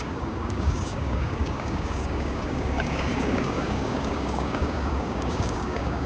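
Town street ambience: steady traffic noise with a low rumble and a few faint clicks.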